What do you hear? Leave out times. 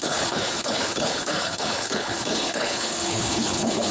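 Hammer striking the sheet metal of a Nissan NV350 van's dented front face panel from behind, knocking the crushed panel back out.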